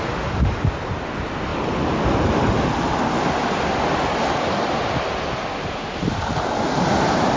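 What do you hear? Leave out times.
Sea surf breaking and washing up the beach, swelling and easing as each wave comes in, with wind buffeting the microphone in a few low thumps early on.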